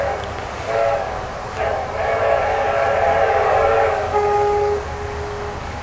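Victorian Railways R-class steam locomotive whistle sounding a chord: two short blasts, then a long blast that tails off into a thinner, lower note.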